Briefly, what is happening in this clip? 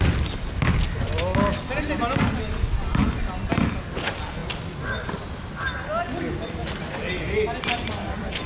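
A basketball bouncing on an asphalt court.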